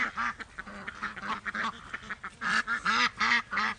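A flock of domestic ducks quacking as they walk, a steady run of short quacks from several birds that grows louder and busier about two and a half seconds in.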